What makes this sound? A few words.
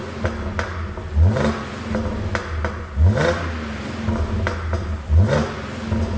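car exhaust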